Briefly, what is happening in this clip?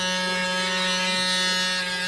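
A small handheld electric device, held against a chimpanzee's chin, buzzing with a steady hum.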